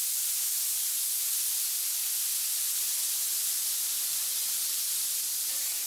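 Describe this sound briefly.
Water squirted from a squeeze bottle onto a hot flat-top griddle, flash-boiling into steam with a loud, steady hiss as it loosens the cooked-on food for cleaning.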